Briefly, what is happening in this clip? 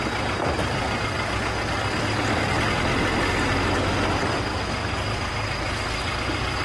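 Military Mercedes-Benz G-Wagen utility vehicle driving slowly onto a floating pontoon bridge.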